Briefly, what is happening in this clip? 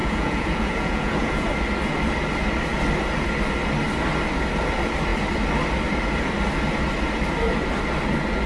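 JR Hokkaido KiHa 201 series diesel railcar running along the line.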